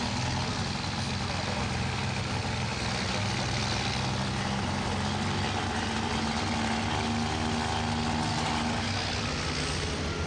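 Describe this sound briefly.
Light super stock pulling tractor's turbocharged diesel engine running hard, with a high turbocharger whine that holds steady.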